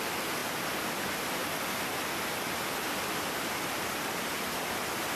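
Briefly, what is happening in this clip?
Whitewater rapid on the Chattooga River: a loud, steady rush of churning, foaming water through a river drop.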